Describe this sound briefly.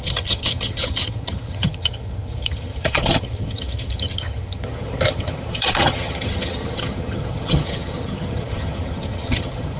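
Hand ratchet clicking in quick runs as the mounting bolts of the gear-shift actuator's electric motor are undone, among light metallic clinks of tool and parts.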